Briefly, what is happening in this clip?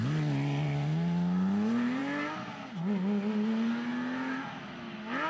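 Supercar and race-car engines accelerating hard, one car after another, their pitch climbing and dropping back through quick gear changes.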